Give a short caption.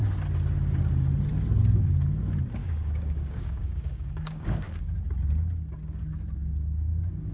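Chevy Suburban engine revving up and down while driving off-road, heard from inside the cab.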